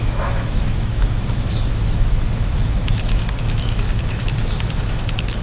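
A cat crunching dry kibble from a plastic bowl: a quick run of crisp crunches, about six a second, starting about two and a half seconds in and lasting a couple of seconds. A steady low rumble of wind on the microphone runs underneath.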